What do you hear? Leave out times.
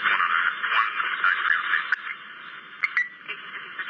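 Police dispatch radio traffic: unintelligible voices through a thin, narrow-band radio channel.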